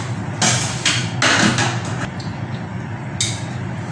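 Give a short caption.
Vegetable oil heating in a frying pan on a gas stove, sizzling with several short bursts of crackling, over a low steady hum.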